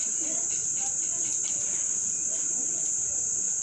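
A steady, high-pitched background tone that holds level throughout, with a few faint clicks.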